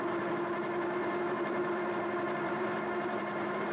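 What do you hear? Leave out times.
Milling machine running at steady speed with a large face-mill cutter spinning, taking a skim cut of about ten thousandths across a cast-iron exhaust manifold's mounting flange to flatten the warped surface. A steady machine hum with several steady tones.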